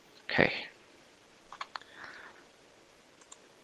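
A few faint computer mouse clicks on a near-silent line: a quick pair about two seconds in and two lighter ones near the end.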